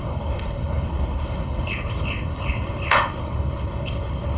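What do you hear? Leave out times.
Thai chess (makruk) pieces set down on the board.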